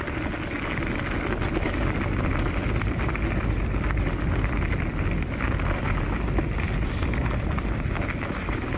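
Steady rolling noise of a dog-pulled Diggler DSK kick scooter's tyres over a dirt trail covered in dry leaves, with a fine crackle of leaves under the wheels. Wind rumbles on the microphone.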